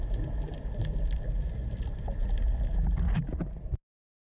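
Underwater sound picked up by a submerged camera: a muffled low rumble of water moving around the housing, with scattered clicks that grow busier near the end. It cuts off abruptly about four seconds in.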